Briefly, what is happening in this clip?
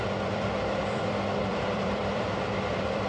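Steady drone of running machinery: a constant low hum over an even rushing noise.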